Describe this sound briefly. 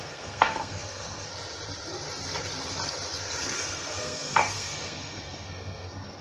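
Water poured from a mug into a hot metal pot of browned beef masala, sizzling steadily as a spatula stirs it, with a few sharp knocks of the spatula and mug against the pot. This is the water going in so the meat can simmer until tender.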